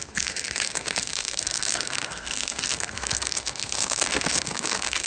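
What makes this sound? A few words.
shrink wrap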